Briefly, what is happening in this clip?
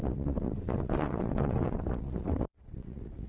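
Wind buffeting the microphone outdoors: loud, low rumbling noise that swells and falls in gusts.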